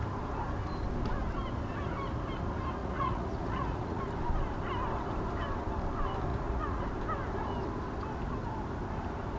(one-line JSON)
{"title": "from/behind window, Novigrad, Croatia - summer morning", "date": "2013-07-18 06:31:00", "description": "seagulls, shy waves, car traffic from afar ... morning sounds at the sea side", "latitude": "45.32", "longitude": "13.56", "timezone": "Europe/Zagreb"}